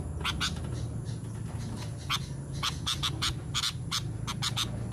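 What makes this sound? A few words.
bulbul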